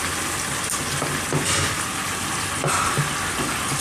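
A spoon stirring idli batter with Eno in a bowl, knocking against the side several times, with two louder clinks about a second and a half and three seconds in. Under it, a steady sizzle of Schezwan chutney cooking in a pan on a low flame.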